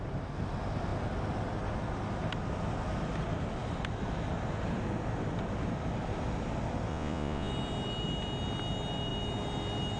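Motorcycle engine running steadily at a cruising speed of about 90 km/h, mixed with a constant rush of wind and road noise. About seven and a half seconds in, a steady high-pitched tone joins for roughly three seconds.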